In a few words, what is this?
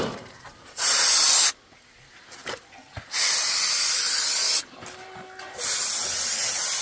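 spray paint can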